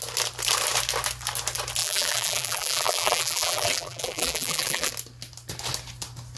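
Loose sheets of planner paper rustling and crinkling as they are handled and shuffled over the planner. The crinkles are loudest in a few bursts between about two and three and a half seconds in, and grow quiet near the end.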